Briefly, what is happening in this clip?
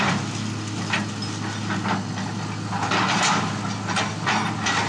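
Hitachi tracked excavator's diesel engine running steadily while its bucket rips into a wood-frame house, with repeated bursts of cracking, splintering and crashing timber and debris.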